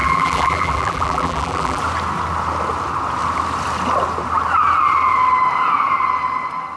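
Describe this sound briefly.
Killer whale calls picked up underwater on hydrophones.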